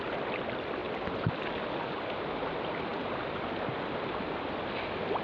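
Shallow river water flowing over gravel and stones, a steady rushing hiss. One short, low thump about a second in.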